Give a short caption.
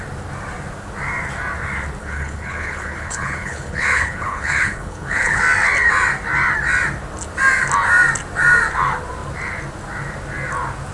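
Crows cawing over and over, in runs of short calls with brief gaps between the runs.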